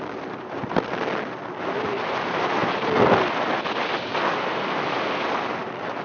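Rushing wind and water noise aboard a boat under way, with wind buffeting the microphone; a loud gust at the start, then a fluctuating hiss.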